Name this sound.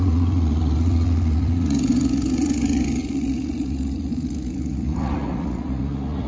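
car engine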